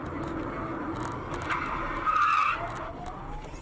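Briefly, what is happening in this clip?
Road and engine noise from a car driving on a highway, heard from inside the car.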